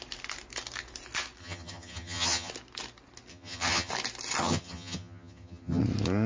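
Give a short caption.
Foil wrapper of a Panini Prizm baseball card pack being torn open and crinkled by hand: a string of sharp crackles and short rips.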